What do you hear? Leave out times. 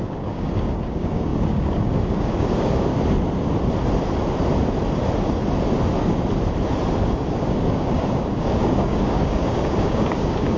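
Wind buffeting the microphone of a bicycle-mounted camera while riding a dirt road, mixed with the rumble of tyres on gravel.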